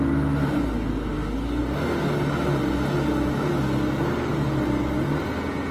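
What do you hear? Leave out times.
John Deere 333G compact track loader's diesel engine running and revving up and down as it works the bucket.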